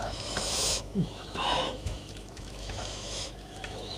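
A person breathing and sniffing through the nose close to the microphone between mouthfuls, three hissing breaths in a row.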